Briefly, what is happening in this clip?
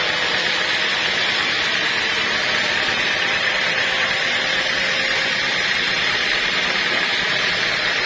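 A band sawmill's blade cutting along a dry teak log: a steady, even hissing saw noise with no breaks.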